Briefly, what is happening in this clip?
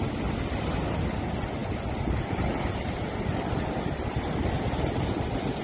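Sea waves breaking and crashing on shoreline rocks: a continuous rush of surf and foam that rises and falls as successive waves hit.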